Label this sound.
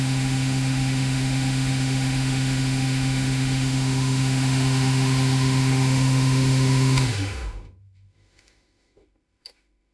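belt grinder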